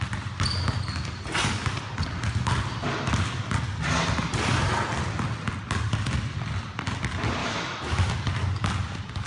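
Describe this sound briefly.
Basketballs bouncing on a hardwood gym floor, a run of irregular thuds.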